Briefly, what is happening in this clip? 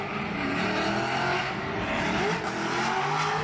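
BMW E36 M3 drift car's engine, very loud, revving up and falling back again and again through a drift, with tyres screeching underneath.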